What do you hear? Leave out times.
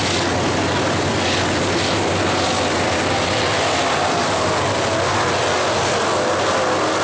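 A pack of IMCA Northern SportMod dirt-track race cars running laps at speed. Their engines blend into one loud, steady drone whose pitch wavers up and down.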